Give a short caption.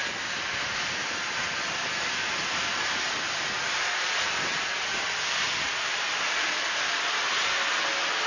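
FS Gr. 625 steam locomotive standing with steam venting: a steady, loud hiss with no beat.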